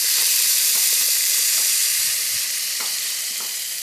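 Mustard seeds poured onto dried red chillies in a steel grinder jar: a steady hiss of falling seeds with a few faint ticks, slowly fading toward the end.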